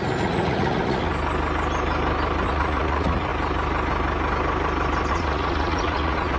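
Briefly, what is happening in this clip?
Diesel tractor engine running steadily, with a fast chugging beat underneath.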